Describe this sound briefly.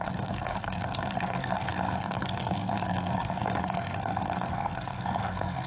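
Milk being poured in a steady stream into a stainless-steel mixer-grinder jar of ice cream and cream, splashing as it fills.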